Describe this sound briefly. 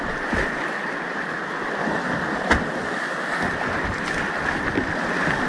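Whitewater rapids rushing around a kayak: a steady hiss of churning river water, with a few sharp knocks spread through it.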